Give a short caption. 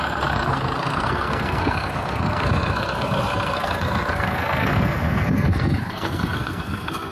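Tractor engine running steadily while its front loader pushes soil and stones.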